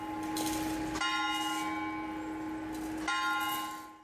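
Church bell tolling: slow single strokes, one about a second in and another near the end, each ringing on with a steady hum beneath.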